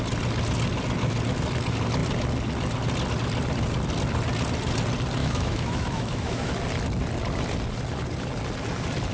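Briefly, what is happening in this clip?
Propeller aircraft piston engines running at a steady idle, a loud, even low drone.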